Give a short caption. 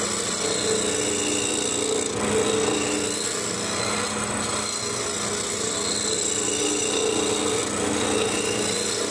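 Wood lathe running with a steady motor hum while a hand-held turning tool cuts a spinning arbutus blank. The tool's shearing hiss swells and fades as it is drawn back and forth along the wood.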